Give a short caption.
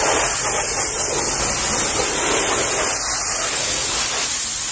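High-pressure washer jet spraying water onto a Volvo FH500 truck cab's side panels, cab step and wheel arch: a steady loud hiss of spray hitting metal.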